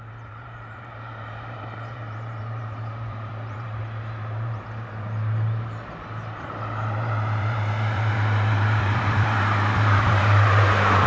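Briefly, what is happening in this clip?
A 13B rotary-swapped SA22C Mazda RX-7 driving toward the listener.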